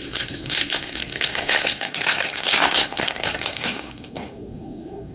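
Foil trading-card pack wrapper crinkling and tearing as it is pulled open by hand, a dense crackle that stops about four seconds in.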